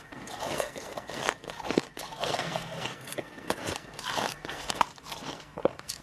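Close-miked chewing of a mouthful of shaved ice: dense, irregular crunching and crackling as the soft ice grains are crushed between the teeth.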